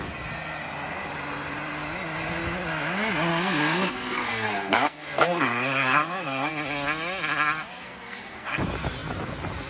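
Honda CR250 single-cylinder two-stroke motocross bike ridden on a dirt track, its engine note rising and falling again and again as the throttle opens and shuts, with a brief drop just past the halfway point. Near the end the engine gives way to a short burst of rushing noise.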